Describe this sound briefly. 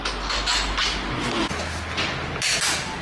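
Irregular sharp clicks and light knocks from a hand tool being worked on a motorcycle's handlebar, about a dozen spread unevenly, over a faint steady low hum.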